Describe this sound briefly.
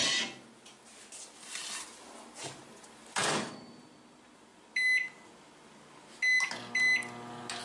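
Microwave oven being loaded and started: a knock.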